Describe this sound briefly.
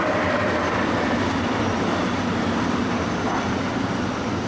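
A long freight train of tank wagons rolling past at speed.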